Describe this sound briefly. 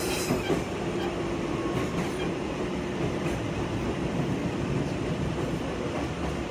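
Meitetsu 6000 series electric train heard from inside the driving cab, its running noise carrying a whine that falls slowly in pitch as the train slows for a station. A few sharp clicks come through along the way.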